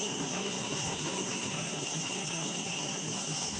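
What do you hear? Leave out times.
Handheld butane gas torch burning with a steady hiss, its flame passed over wet acrylic pour paint to pop surface bubbles.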